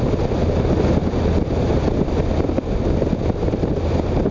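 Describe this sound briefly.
Loud, steady wind noise buffeting a helmet-mounted microphone on a Honda CTX1300 motorcycle at road speed, with the V4 engine running low underneath. The rider takes the wind noise to come from riding with the modular helmet's chin bar up.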